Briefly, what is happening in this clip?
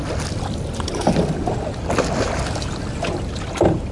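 An oar pushing and splashing in the water beside a small wooden boat, with knocks of the oar and gear against the boat.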